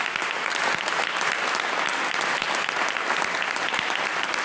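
Audience applauding, many people clapping at once in a dense, even run of claps.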